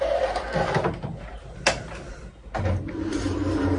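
Kitchen handling noises: rustling and knocks, with one sharp click about two seconds in. A steady low hum starts near the three-second mark and carries on.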